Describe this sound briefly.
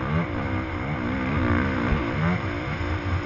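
Dirt bike engine revving hard on a steep uphill trail, the pitch rising and falling again and again as the throttle is worked through the gears.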